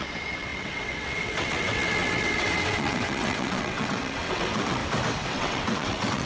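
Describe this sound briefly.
Freight train of Koki 104 container wagons running past, steel wheels clattering over the rail joints in a steady clickety-clack.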